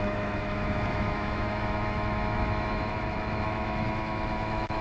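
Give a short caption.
Simson two-stroke moped engine running at steady high revs on the open road, holding an almost constant pitch, with wind rushing over the camera microphone.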